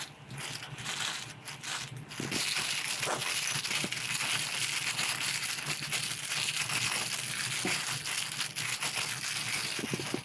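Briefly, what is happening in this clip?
Thin disposable plastic gloves crinkling as rice is mixed and pressed by hand in a bowl, with a few sharp clicks.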